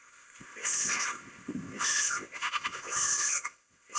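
Young lamb bleating, about five short wavering bleats in a row.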